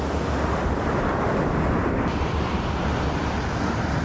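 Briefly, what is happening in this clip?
Loud, steady wind noise buffeting the microphone over ocean surf breaking on the beach, shifting abruptly in strength a few times.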